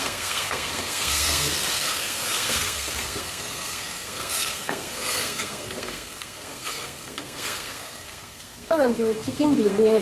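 Onion-tomato curry masala sizzling in an aluminium pot while a wooden spatula stirs and scrapes through it in repeated strokes.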